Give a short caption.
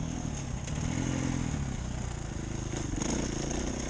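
Motocross dirt bike engine, heard from the rider's helmet, revving up and dropping back over and over as the bike accelerates and backs off around the track.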